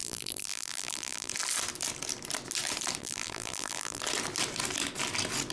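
Foil wrapper of a trading card pack crinkling and tearing as it is pulled open by hand, a dense run of crackles throughout.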